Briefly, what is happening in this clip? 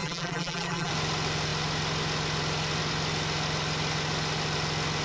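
Dodge Charger engine idling steadily with a constant low hum, heard at the open engine bay.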